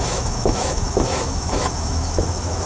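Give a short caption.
Chalk pastel rubbed across drawing paper in soft scratchy strokes, with scattered light ticks, over a faint steady high-pitched whine.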